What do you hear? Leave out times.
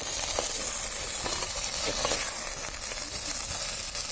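Shallots and garlic sizzling in a little oil in an earthen clay pot, stirred with a steel ladle that clicks and scrapes against the pot now and then.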